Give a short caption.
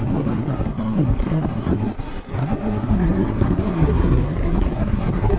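Kawasaki Z900's inline-four engine running at highway speed under heavy wind noise, its engine note rising in short steps a few times.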